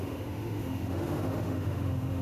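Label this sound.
vehicle engine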